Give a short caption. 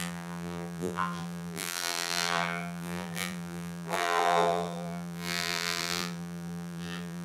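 A man breathes hard under a loaded barbell through a set of seated good mornings.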